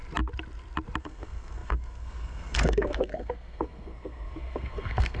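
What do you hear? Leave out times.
Sea water churning and bubbling close around a snorkeler's camera as swells push him about on a coral reef. The water comes in irregular surges over a constant low rumble.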